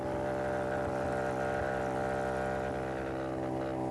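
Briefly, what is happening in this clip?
1981 Honda CBX1000's air-cooled inline-six engine blipped hard through an aftermarket exhaust: about ten quick revs, each rising and falling.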